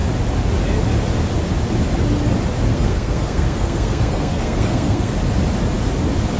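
Passenger ferry under way: a steady low rumble of the ship's engine mixed with the rushing wash of water along the hull.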